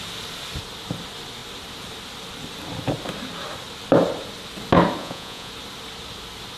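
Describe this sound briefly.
Kitchen knife cutting oyster mushrooms on a wooden cutting board: a few soft knocks.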